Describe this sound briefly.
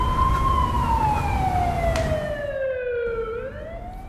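A siren wailing.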